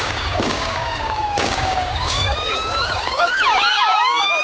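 A siren wails, its pitch sliding slowly down and back up, then breaking into a fast yelp about three and a half seconds in before rising again. Several sharp cracks and a low rumble sound under it in the first half.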